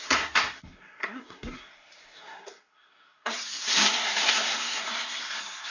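A few knocks and clunks as the trap bucket is handled, then about three and a half seconds in water starts pouring steadily into a plastic bucket, filling the drowning bath of a bucket mouse trap.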